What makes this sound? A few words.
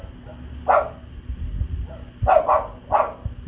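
dog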